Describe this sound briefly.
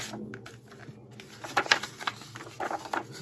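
Pages of a hardcover art book being turned and handled: a few short rustles of thick paper.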